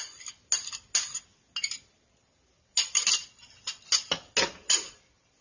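A spoon scraping and tapping against the rim of a bowl to knock out a soft avocado purée: a run of sharp clicks and scrapes, a short pause near the middle, then a cluster of louder knocks before it stops.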